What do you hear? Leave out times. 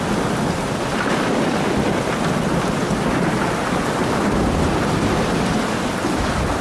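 Steady rain falling through a thunderstorm.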